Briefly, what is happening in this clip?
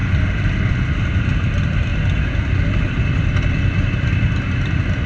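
Many motorcycle engines idling together in a crowd of bikes, a steady even engine sound with no single engine standing out.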